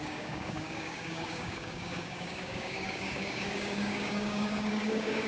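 ET2M electric multiple unit moving along the platform, its electric drive giving a whining hum of several tones over the rumble of the cars; the hum shifts in pitch and grows louder toward the end.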